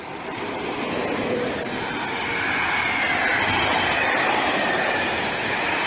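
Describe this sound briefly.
Intermodal container freight train approaching and passing at speed.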